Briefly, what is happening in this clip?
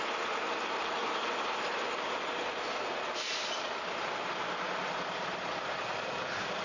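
Semi truck's diesel engine running under a loud, steady hiss.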